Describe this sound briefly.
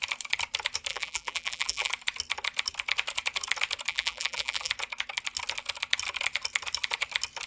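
Fast, continuous typing on a Keychron K8 mechanical keyboard with clicky Gateron Blue switches, in its stock aluminum-bezel case with no case foam.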